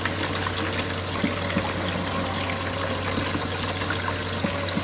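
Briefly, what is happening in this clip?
Desert Fox spiral gold-panning wheel running: water from its spray bar splashes over the turning spiral and pours off its edge into the tub below, with a steady low hum underneath.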